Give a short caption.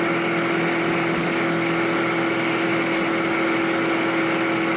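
A vehicle engine and road noise hold a steady cruising speed.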